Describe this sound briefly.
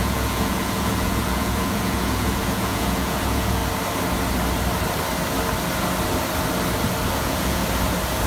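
2000 Regal 2760 Commodore cruiser's engine running steadily at speed.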